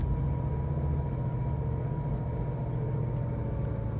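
Scania K320IB bus's diesel engine running steadily while the bus drives, heard from inside the passenger cabin, with a thin whine that slowly falls in pitch.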